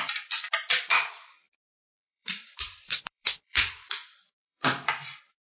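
Small plastic building bricks clicking and clacking as pieces of a brick-built dinosaur skeleton are snapped together and handled. The clicks come in three quick clusters, with silence between them.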